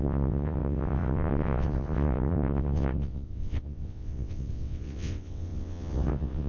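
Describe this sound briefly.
Wind buffeting the microphone of a camera moving fast down a ski slope: a loud, steady low rumble, broken by many short scraping hisses of snow under the rider.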